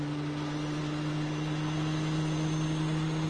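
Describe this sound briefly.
Eachine E129 micro RC helicopter's electric motor whining and main rotor humming as it spools up on the ground, the pitch climbing slowly.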